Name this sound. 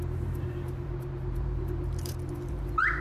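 car alarm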